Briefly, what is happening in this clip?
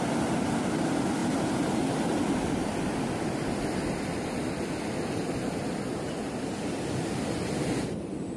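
Steady rushing noise of sea surf and wind.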